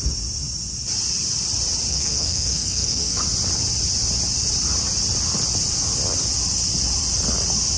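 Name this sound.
cicada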